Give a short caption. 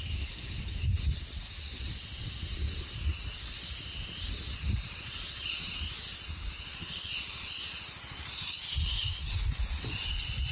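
Steady hiss of a high-pressure spray from an HTP power sprayer's spray gun, with irregular low thumps throughout.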